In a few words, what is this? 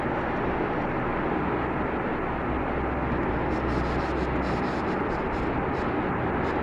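background noise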